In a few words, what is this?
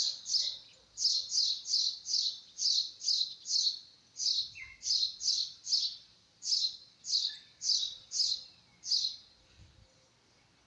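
bird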